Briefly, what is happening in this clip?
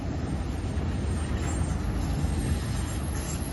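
Freight train of autorack cars rolling past on a curve: a steady rumble of steel wheels on the rails, with faint high wheel squeal now and then.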